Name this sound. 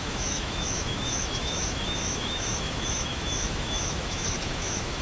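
insects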